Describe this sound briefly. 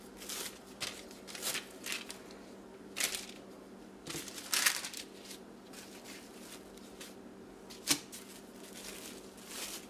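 Handling noise: quick, irregular clicks and crackles over a steady low hum.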